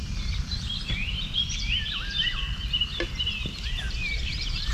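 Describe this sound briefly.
Several birds singing and chirping in quick short notes over a low steady rumble.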